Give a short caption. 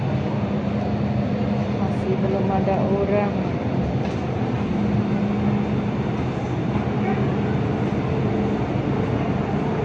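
Steady running noise of an MTR metro train heard from inside the carriage: a continuous rumble with a low hum.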